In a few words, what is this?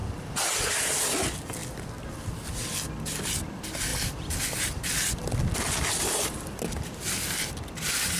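cement rubbing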